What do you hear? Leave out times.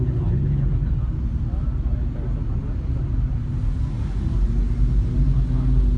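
Car engines running at idle with a low rumble.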